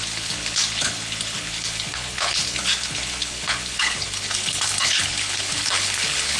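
Shrimp and yellowtail snapper pieces sizzling in a stainless steel skillet as metal tongs toss them, with irregular sharp clinks of the tongs against the pan over a steady frying hiss; potatoes fry in oil in a cast iron skillet beside it.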